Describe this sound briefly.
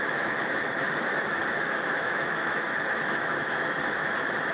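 Large butane gas torch burning at full blast against an apple, a loud, steady rushing roar of the flame that never lets up.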